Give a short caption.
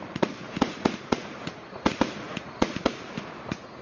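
A 100-shot firework cake firing shot after shot.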